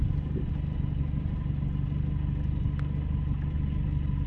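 A boat's outboard motor running steadily at low speed, a constant low hum, with a faint click about three seconds in.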